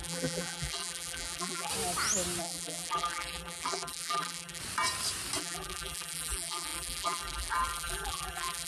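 Vegetables sizzling as they stir-fry in a wok, with a metal spatula scraping and clinking against the pan several times.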